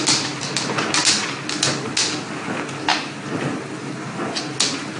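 Pet rats feeding at a food bowl in their cage: irregular sharp clicks and taps, the loudest about one and a half seconds in.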